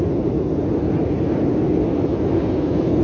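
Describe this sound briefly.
Steady rush of wind blowing over the microphone, mixed with the roar of breaking sea surf.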